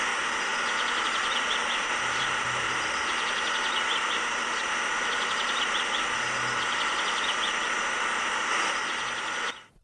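Small electric motor pump of a homemade toy petrol pump running steadily with a whine of several steady tones over a hiss, delivering fluid through the nozzle into the toy tractor's tank; it cuts off near the end. Faint bird chirps repeat in the background.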